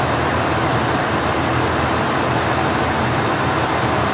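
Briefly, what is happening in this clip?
Kyoto Tango Railway KTR8000 diesel railcar idling at the platform.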